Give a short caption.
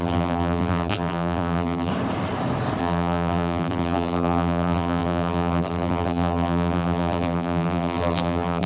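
Steady restaurant dining-room noise, a constant hum and murmur, with scattered light clicks of a fork and spoon against a pasta bowl while someone eats.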